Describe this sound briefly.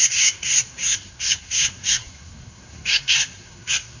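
Small songbirds calling at a feeder.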